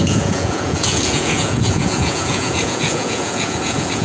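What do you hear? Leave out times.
A pug snuffling and sniffing right at the microphone.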